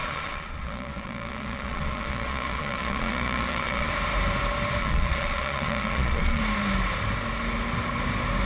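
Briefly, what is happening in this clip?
A few knocks against a quiet background.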